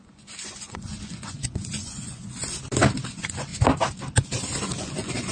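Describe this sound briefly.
Large Chinese cleaver slicing raw tuna loin on a plastic cutting board.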